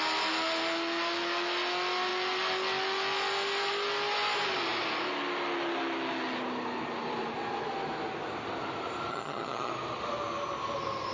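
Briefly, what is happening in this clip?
Cammed 5.7-litre LS1 V8 of an HSV VY Clubsport on a chassis dyno.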